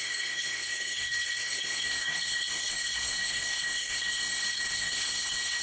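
Horizontal metal-cutting band saw cutting through round metal bar stock clamped in its vise: a steady, high-pitched whine with several overtones over a hiss.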